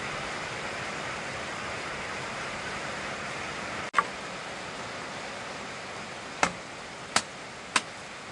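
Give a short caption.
A steady outdoor hiss.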